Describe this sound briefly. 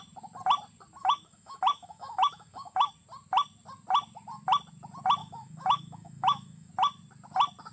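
Watercock call.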